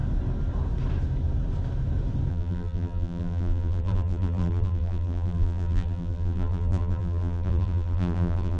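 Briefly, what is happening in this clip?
Vintage museum tram running along the track: a steady low rumble with faint scattered clicks.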